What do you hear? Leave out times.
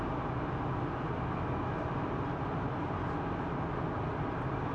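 Prague metro train running steadily between stations, heard from inside the car: a continuous rumble of wheels on rails with a faint steady hum and no change in speed.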